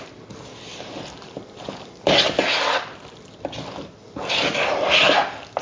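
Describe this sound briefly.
A metal spoon stirring a thick, creamy egg salad in a mixing bowl, in irregular strokes. Each stroke gives wet squelching and scraping against the bowl, with an occasional click of the utensil on the bowl wall.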